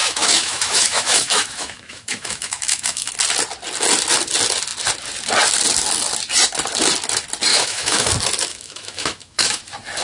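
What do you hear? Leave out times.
Crinkling and rustling of a diamond painting canvas's protective paper sheet, handled and pressed back down onto the sticky canvas by hand to smooth out its creases. The crackle goes irregularly.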